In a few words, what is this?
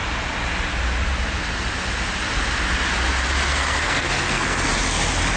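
car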